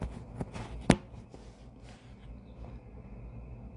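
Handling noise from a phone held right at the microphone: a few light taps and rubs of fingers on it, with one sharp click about a second in.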